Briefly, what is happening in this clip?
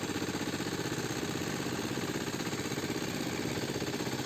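Small single-cylinder air-cooled engine of a jukung outrigger boat running steadily under way. It is loud and close, and its pitch and level hold even throughout.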